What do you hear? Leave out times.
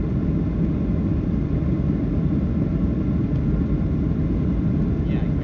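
Jet airliner takeoff heard from inside the cabin of a Southwest Airlines Boeing 737: a loud, steady rumble of the engines at takeoff power during the runway roll and lift-off.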